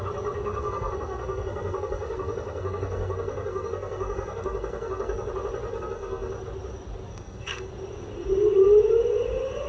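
Model electric locomotive's sound decoder, class 194: a steady hum with a slight pulsing, a short click about seven and a half seconds in, then a louder rising whine as the traction sound winds up.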